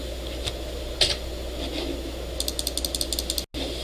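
Computer mouse clicking: a few single clicks, then a rapid run of about ten clicks in a second near the end, over a steady low room hum. The audio drops out for an instant just before the end.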